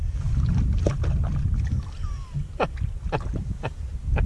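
Northern pike thrashing loose in the bottom of a canoe: a handful of sharp knocks and slaps against the hull, irregularly spaced, over a steady low rumble of wind on the microphone.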